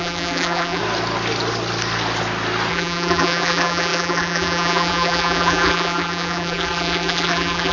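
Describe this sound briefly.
Whale-watching catamaran under way: a steady engine hum with water rushing and splashing along the bow.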